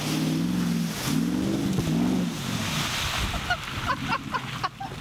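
Lifted Dodge Ram pickup's engine revving hard, its pitch rising and falling, as it charges into a mud pit, then a big splash of muddy water about two and a half seconds in that drenches the camera. Short excited voice sounds near the end.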